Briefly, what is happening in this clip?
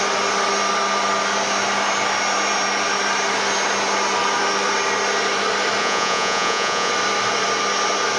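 Mehta LX-1325 CNC router spindle running at a steady speed with a loud, even whine.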